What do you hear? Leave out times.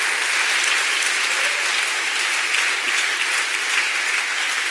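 Audience applauding.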